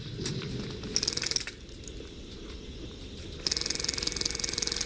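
Airsoft minigun firing two bursts, each a rapid mechanical rattle. The first burst runs for about a second and a half; the second starts just before four seconds in.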